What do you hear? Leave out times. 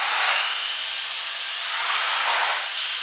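Small electric gear motors of a toy remote-control excavator whirring as it drives on its tracks and moves its arm, swelling and fading several times.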